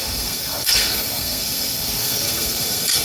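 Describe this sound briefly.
Meat sizzling steadily on a large flat iron tawa griddle, with about five sharp clanks of metal spatulas striking the griddle as the pieces are stirred.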